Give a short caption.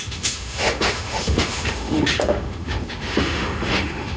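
Scattered light knocks and clicks of a metal valve cover, with its new gasket, being handled and worked into place on the cylinder head of a Mercedes M117 V8.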